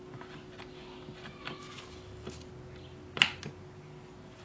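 Small scattered clicks and taps of metal as a brake master cylinder is handled and probed with a hand tool, with one sharp click about three and a half seconds in, over a faint steady hum.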